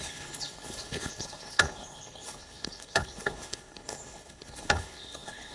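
Footsteps crunching through dry leaf litter and twigs, a sharp crunch about every one and a half seconds with smaller crackles in between.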